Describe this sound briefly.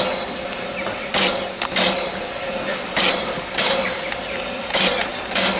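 Narrow-gauge steam locomotive Gelert puffing steam in regular pairs of sharp chuffs.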